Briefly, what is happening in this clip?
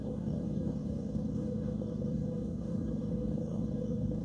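Ford Mustang GT's 5.0 V8 idling steadily through Borla S-Type mufflers with the resonator deleted, a deep, even exhaust burble just after start-up.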